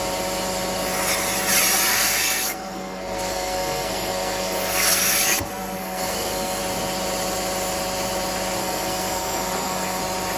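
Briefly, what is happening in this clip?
Vacuum motor of a carpet-cleaning machine running steadily with a whine.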